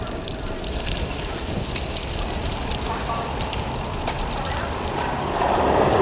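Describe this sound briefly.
Bike-share bicycle riding on city pavement: wind rumbling on the bike-mounted microphone and tyre and road noise, with scattered rattles and clicks from the bike.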